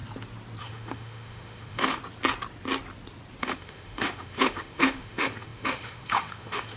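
Someone chewing a mouthful of celery kkakdugi (cubed celery kimchi): a run of crunchy bites about two a second, starting about two seconds in.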